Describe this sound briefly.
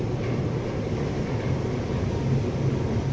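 Steady running noise of a Rusich (81-740/741) articulated metro train, heard from inside the passenger car as it travels between stations: an even rumble of wheels and running gear on the track.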